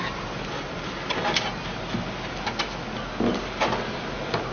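Scattered small clicks and taps, about seven in all, from hands handling and pressing parts and wires, over a faint steady low hum.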